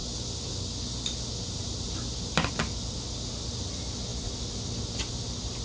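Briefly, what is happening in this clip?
Metal chopsticks clicking lightly against ceramic bowls and plates a few times.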